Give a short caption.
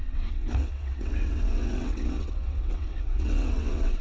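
Dirt bike engine revving up and down again and again as the throttle is worked along a tight trail. A steady low rumble runs underneath, with a few sharp knocks.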